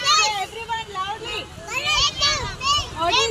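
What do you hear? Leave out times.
A group of young children talking and calling out loudly together, their high voices overlapping; it starts abruptly.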